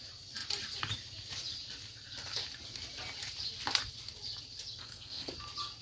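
Young goats tearing leaves off a leafy branch and chewing them: leaves rustling and stems snapping in irregular crackles and clicks, over a steady high hiss.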